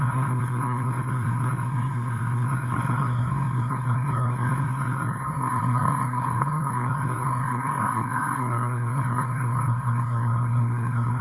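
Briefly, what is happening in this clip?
Inboard engine of an MB Sports B-52 wakesurf boat running under way at a steady speed, a constant drone mixed with the rush of its wake.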